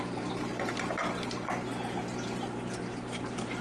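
Wet apple pulp (pomace) being scraped with a spatula out of a plastic food-processor bowl into a plastic bucket: a few soft wet plops and taps, over a steady low hum.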